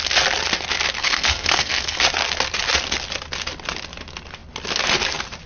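Small clear plastic bags of diamond-painting drills crinkling as they are handled and opened, an irregular run of crackles.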